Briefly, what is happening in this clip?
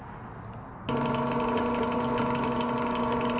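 Benchtop drill press running steadily, a small bit drilling a pilot hole through the main-spar attachment bracket.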